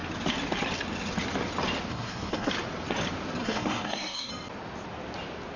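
Light-rail train moving along street track, its wheels clacking and knocking irregularly over the rails. A short, high ringing tone sounds about four seconds in, after which only a steadier rumble remains.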